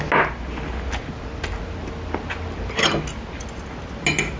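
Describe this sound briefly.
Tableware handled while eating.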